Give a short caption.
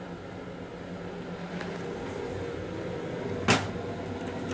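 Running noise of a Long Island Rail Road M7 electric train car heard inside its small restroom: a steady hum with a low tone.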